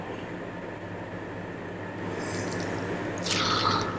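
Solder flux sizzling as a soldering iron melts solder onto a capacitor lead on a circuit board: a faint hiss that swells briefly about three and a half seconds in, over a low steady hum.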